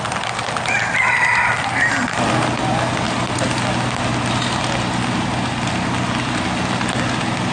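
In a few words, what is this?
rain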